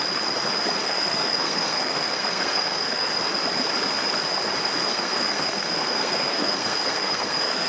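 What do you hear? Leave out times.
A shallow rocky stream runs over stones with a steady rush of water. A constant high-pitched whine sits above it.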